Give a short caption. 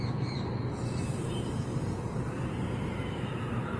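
Airsoft gas hissing steadily from an inverted gas can into the fill valve of an AAP-01 gas-blowback pistol magazine. The continuing hiss means the magazine is still taking gas and is not yet full.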